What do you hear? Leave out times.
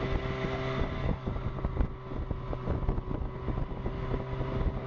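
1957 Johnson Sea Horse 18 hp two-stroke twin outboard running steadily at or near wide-open throttle, pushing a small runabout along, with wind on the microphone.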